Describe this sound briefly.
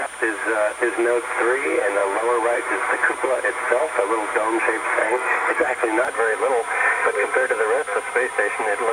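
A voice speaking over a narrow-band radio link, with a thin, telephone-like sound.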